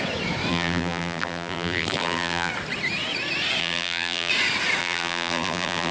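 Electric motor of an RC monster truck running on a 4S LiPo, whining with a pitch that rises and falls as the throttle changes, with one sharp knock about two seconds in.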